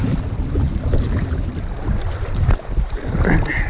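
Wind buffeting the microphone in a steady low rumble, with a few sharp knocks while a small hooked bass is reeled in to the shore. Near the end the bass splashes at the surface.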